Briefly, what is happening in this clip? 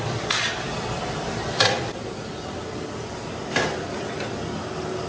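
A metal scoop knocking and scraping against a large metal cooking pot as cooked rice is scooped out.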